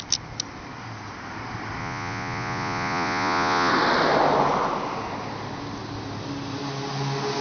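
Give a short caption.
Motorcycle engine of a 1988 Honda Hurricane 600, an inline-four, heard from down the street. Its pitch rises and falls as it is ridden.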